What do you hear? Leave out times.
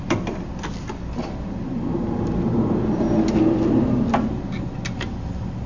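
An X-ray tube being moved back from its 40-degree angle to straight.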